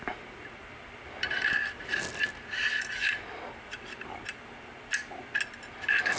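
Short scrapes and sharp clicks of metal parts being handled: an AR-15 barreled upper receiver turned and checked in the hands, with a squeaky scraping ring in two clusters, about a second in and again near the end.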